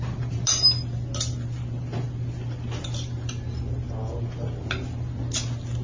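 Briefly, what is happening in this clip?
Metal spoon and fork clinking and scraping against a plate in scattered sharp clinks.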